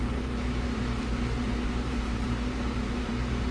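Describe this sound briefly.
Steady low mains hum with its overtones and a light hiss from a 1920s Crosley Gembox tube radio warming up after being switched on, with no station tuned in yet.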